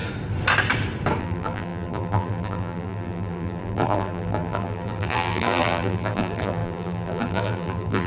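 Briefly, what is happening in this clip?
Plastic and metal parts of a hand-crank vegetable spiralizer being handled on a glass tabletop: scattered clicks and short clattering knocks.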